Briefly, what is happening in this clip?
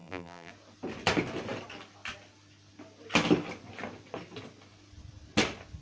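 Plastic Beyblade spinning tops and parts knocking against each other and the cardboard box as they are packed in by hand: about five separate knocks with softer rustling between.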